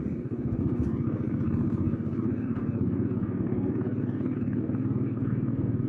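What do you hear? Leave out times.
Royal Enfield Thunderbird's single-cylinder engine through its stock exhaust, pulling away from a standstill and accelerating up through the gears, its note changing at each shift. The rider finds the stock exhaust choked up.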